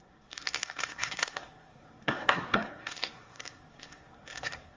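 Foil booster-pack wrapper crinkling and tearing as it is opened by hand, in several short bursts, the loudest about two and a half seconds in.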